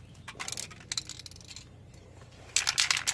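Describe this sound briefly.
Aerosol spray can of primer being shaken hard, its mixing ball rattling in quick metallic clicks.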